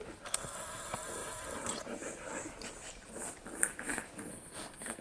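Newborn Australian Shepherd puppies suckling while their mother licks them: soft wet smacking and clicking, with one sharper smack near the end.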